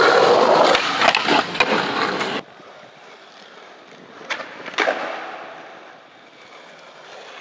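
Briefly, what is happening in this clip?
Skateboard rolling on pavement and smooth floors, broken by sharp clacks of the tail popping and the board landing during flatground tricks.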